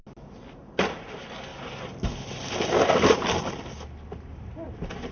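Snowboard sliding and scraping over snow, a hiss that starts sharply about a second in, grows loudest near the middle and fades, with a short knock before it and a few smaller thuds near the end.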